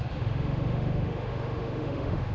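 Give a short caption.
Yamaha XMAX 300 scooter's single-cylinder engine running steadily, a continuous low rumble.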